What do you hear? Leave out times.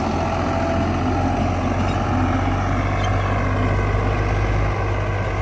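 Tractor diesel engine running steadily under load while towing a stalled tractor whose battery has died, to try to start it by pulling.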